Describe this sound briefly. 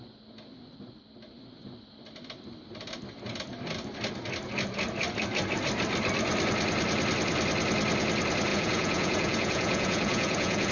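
Brother PR1050X multi-needle embroidery machine stitching lettering into felt, a fast even needle rhythm.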